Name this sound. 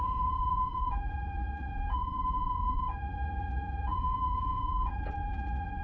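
ambulance siren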